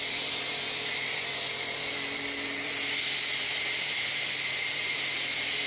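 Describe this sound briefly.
Pressure washer running with a foam cannon attached: a steady hiss of snow foam spraying over the low hum of the pump motor. The hiss shifts a little now and then as the jet is swept.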